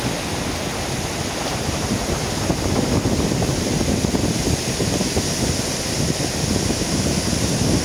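Wind buffeting the microphone, with sea surf breaking in the background.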